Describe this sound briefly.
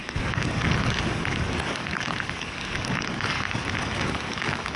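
Heavy hurricane rain with gusty wind: a steady wash of rain, many sharp raindrop hits, and uneven surges of low rumble.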